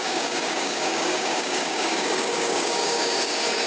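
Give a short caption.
Festool dust extractor switched on with a click, its motor spinning up and running steadily with a whine.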